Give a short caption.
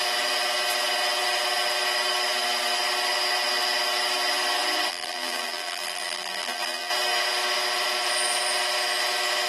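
Mini milling machine running with a small end mill side-cutting a slender brass part held in a rotary indexer. A steady, many-toned whine with the light cutting of the chips underneath.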